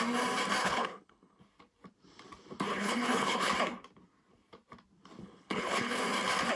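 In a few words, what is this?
tobacco filling machine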